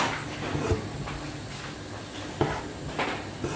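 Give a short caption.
Hand embroidery stitching.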